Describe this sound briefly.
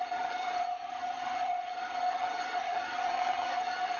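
Handheld vacuum cleaner motor running steadily with a high whine.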